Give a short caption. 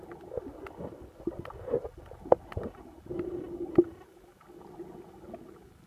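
Muffled underwater sound picked up by a camera submerged while snorkeling.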